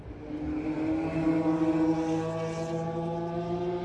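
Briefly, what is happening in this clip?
Car engine on a race track.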